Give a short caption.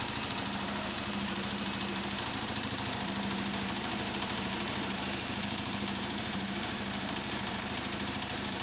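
Mini screw press for palm oil running steadily under load, its screw and drive pressing palm fruit mash, with a dense, even mechanical clatter.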